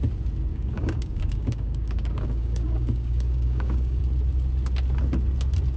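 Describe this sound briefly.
Inside a moving car on a wet road.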